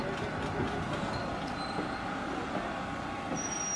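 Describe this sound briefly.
Heritage passenger coach and steel caboose rolling slowly past on their steel wheels, a steady rumble and clatter.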